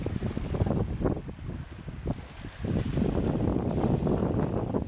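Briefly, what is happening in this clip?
Wind buffeting the microphone in uneven gusts, with small waves washing up onto a sandy shore.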